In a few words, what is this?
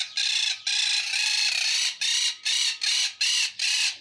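parrot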